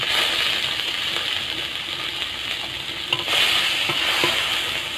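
Whole shrimp sizzling in hot oil in a wok, with a metal spatula scraping and pushing them around. The sizzle swells again about three and a half seconds in.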